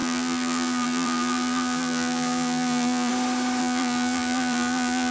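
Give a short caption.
Fanuc Robodrill drill and tap center running.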